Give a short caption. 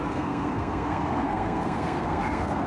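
Street traffic.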